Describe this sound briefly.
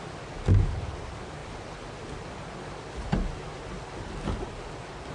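A handful of sharp knocks.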